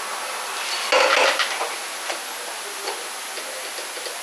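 A ruler clacks against a whiteboard as it is set down and shifted, two or three sharp knocks close together about a second in, with faint light ticks before and after.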